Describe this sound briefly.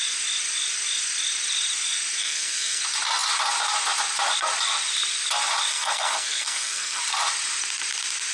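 Kindling sticks crackling and popping as they catch fire in a small metal fire stand.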